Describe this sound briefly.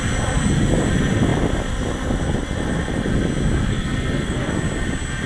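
RC tricopter's motors and propellers giving a steady hum.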